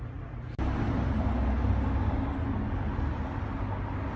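Steady traffic noise: a low rumble and hiss of passing vehicles, jumping louder at an abrupt cut just under a second in.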